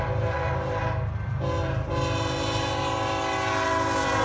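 Diesel freight locomotive's multi-chime air horn blowing loud and long over the deep rumble of the passing train. The horn briefly breaks and changes notes about one and a half to two seconds in, and its pitch slides slightly lower near the end.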